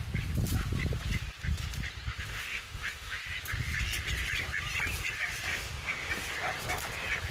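Mallard ducks quacking in a scattered series of short calls, with a low rumble underneath.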